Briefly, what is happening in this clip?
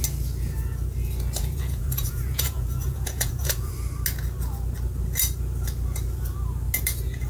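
Small metal clicks and scrapes of a screwdriver prying the tabs and the thin metal shield of a 1977 Corvette dash clock.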